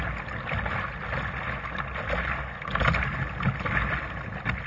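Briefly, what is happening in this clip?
Water rushing and splashing along the hull of a Sunfish sailing dinghy under way.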